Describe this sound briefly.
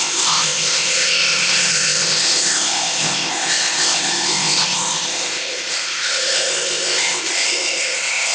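Angle grinder cutting through a fiberglass hood. Scattered clicks and knocks come first.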